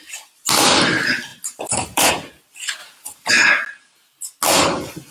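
A series of short bursts of noise with silent gaps between them, the loudest about half a second in and near the end: hard breathing and body movement of people exercising on a floor mat.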